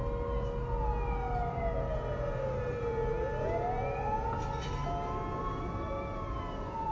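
A siren wailing in slow rises and falls, about six seconds per cycle, over a low rumble.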